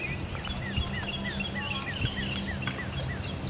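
A songbird calling a quick run of short falling chirps, about four a second, over a steady low engine hum.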